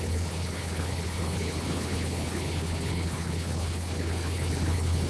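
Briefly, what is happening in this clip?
Diesel train running along the track, heard from an open carriage window: a steady low engine drone under a loud continuous rush of wheels and air.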